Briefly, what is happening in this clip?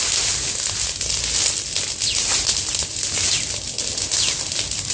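Dry grass and leaves crackling and rustling as a smouldering pile of yard debris burns and is stirred with a stick and walked through: a dense, uneven run of small sharp crackles.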